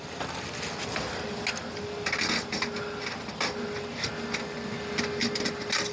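A metal lamp ballast clicking and knocking against the sheet-metal deck-lamp fixture of a Brunswick GSX pinsetter as it is laid in and pressed into place: scattered sharp knocks, the loudest about two and a half seconds in and near the end, over a steady low hum.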